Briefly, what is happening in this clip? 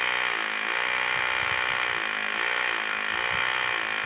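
Corded electric drill boring into the concrete roof at the base of a steel pole.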